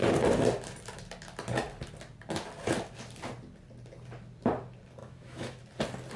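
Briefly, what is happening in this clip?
Scissor blade slicing along packing tape on the top of a cardboard box: uneven scraping, crackling and tearing.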